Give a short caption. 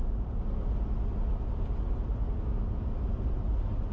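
Steady road noise of a car cruising at highway speed, heard from inside the cabin: a low rumble of tyres and engine.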